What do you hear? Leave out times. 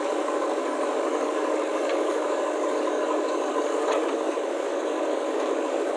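JCB 3DX Eco backhoe loader's diesel engine running steadily under load while the backhoe digs. A few sharp knocks stand out over it.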